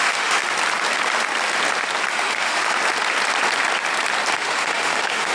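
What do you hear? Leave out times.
A seated crowd applauding.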